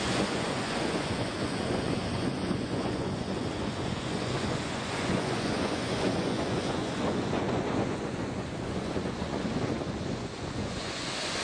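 Small waves of Lake Michigan breaking on a sandy shore in a steady rush of surf, with wind buffeting the microphone.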